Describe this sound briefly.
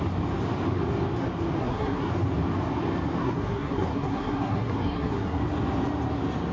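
Tram running on street track, heard from the driver's cab.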